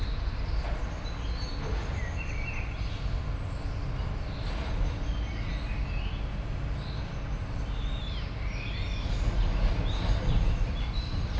all the mornings of the ... - jun 4 2013 tuesday 06:59